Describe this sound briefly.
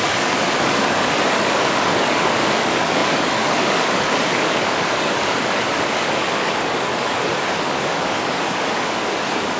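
A swollen, monsoon-flooded river rushing over rapids.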